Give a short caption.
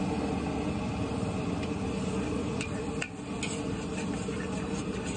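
Mee goreng noodles frying in a large wok, a steady sizzle.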